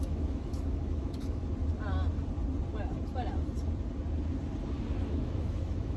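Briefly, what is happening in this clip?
Steady low road and engine rumble heard inside the cabin of a moving van.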